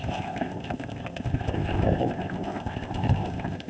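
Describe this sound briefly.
Scuba diver's exhaled bubbles from the regulator, gurgling underwater in three long bursts with quieter pauses between breaths. Faint clicks run throughout.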